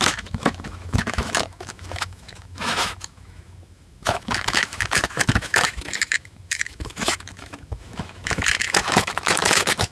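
Stiff clear plastic blister packaging of diecast toy cars crinkling and crackling as it is pried open and the cars are worked out. Irregular crackles and clicks, with a brief lull about three and a half seconds in.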